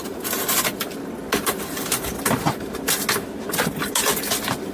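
A Damascus steel knife slicing packing tape on a large cardboard box: irregular scraping, crackling and clicking of blade, tape and cardboard, with two sharp snaps, about one and a half seconds in and about four seconds in.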